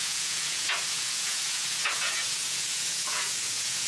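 Corn and bacon sizzling in bacon grease on a hot Blackstone steel griddle, with a metal spatula scraping and turning the food across the flat top three times, about a second apart.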